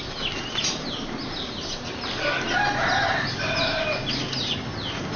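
A rooster crows once about midway through, over constant high, quick falling chirps from small birds.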